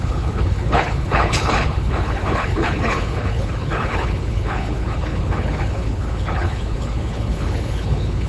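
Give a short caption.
Demolition excavators at work on a building.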